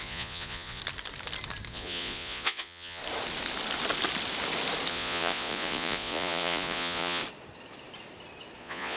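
Boots wading through shallow floodwater, the water sloshing and splashing, with a sharp click about a third of the way in. The splashing strides come near the end.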